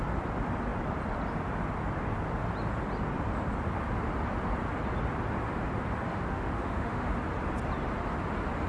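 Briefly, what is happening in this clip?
Steady low rumble of distant road traffic, with no clear birdsong.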